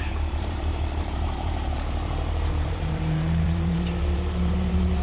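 Diesel pickup engine running with a steady low rumble; about halfway through a pitched tone comes in and slowly rises as the revs climb.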